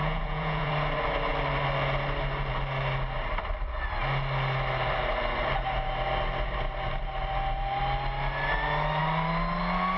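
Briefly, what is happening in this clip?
Suzuki GSX-R1000 sportbike's inline-four engine at speed on the track, picked up by a camera mounted on the bike.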